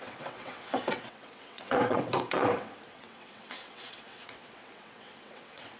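Pliers and a small screwdriver clicking and scraping against a small metal crimp terminal and a wooden tabletop as the terminal of a burnt shower heating element is pried open. A couple of louder knocks come about one and a half to two seconds in, then only faint scraping and ticks.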